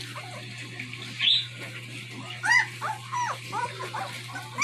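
Newborn German Shepherd puppies squeaking and whining: short, high, arching cries, several close together, loudest about one and a half seconds in and again near the end. The puppies are crying as they search for their absent mother.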